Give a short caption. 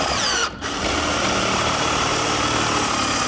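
Electric drill with a large bit boring through the thick aluminium of a bicycle frame, run in several bursts with brief stops between. At each stop and restart the whine falls and rises again.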